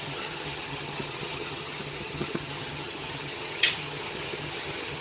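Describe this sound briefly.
Steady whirring hum of a road bike's tyre spinning on a bicycle roller trainer while the rider pedals.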